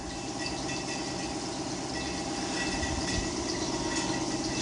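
A motor running steadily with an even low rumble.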